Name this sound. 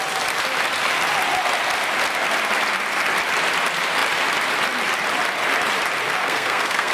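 applause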